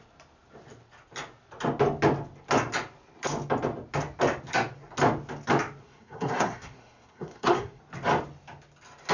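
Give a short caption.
Thin sheet-metal car body panels of a cut-down Toyota Tercel knocking and rattling under hand work as trim is fitted onto the cut edge.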